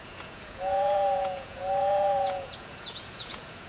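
A model sternwheeler's two-note whistle blowing two long blasts, each about a second long, one straight after the other.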